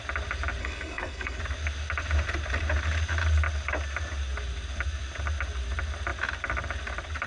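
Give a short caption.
Engine of a 1987 Suzuki SJ413 off-roader running at low revs as it crawls over rough, muddy ground, with frequent knocks and rattles from the body and suspension.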